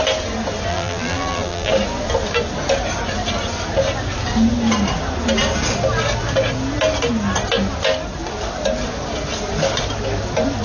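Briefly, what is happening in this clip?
Two metal spatulas scraping and clacking against a large flat steel griddle in quick irregular strokes, while egg and rice noodles fry with a steady sizzle in oil.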